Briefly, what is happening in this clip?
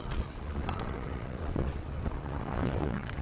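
Titus mountain bike descending a rough dirt forest trail at speed: wind buffeting the microphone as a steady low rumble, with tyre noise and frequent clicks and rattles from the bike jolting over bumps.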